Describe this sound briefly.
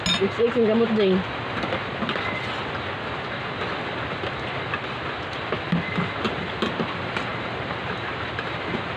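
Metal spoons and forks clinking and scraping against plates and bowls during a meal, in short scattered clicks over a steady background hiss.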